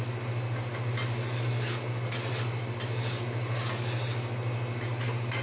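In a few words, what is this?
spatula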